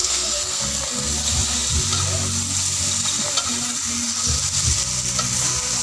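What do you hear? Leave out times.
Sago grubs sizzling steadily in a wok as they fry in soy sauce, with a metal spatula stirring them and scraping and ticking against the pan now and then.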